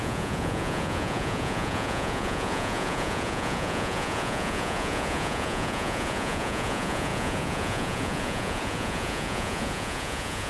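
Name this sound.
noise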